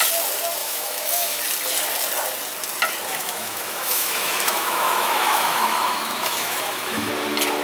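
Wooden spatula stirring red lentil dal in a non-stick pan, just after water was poured onto the hot oil and lentils: a sizzling, sloshing hiss with the spatula knocking the pan now and then, once sharply about two and a half seconds in.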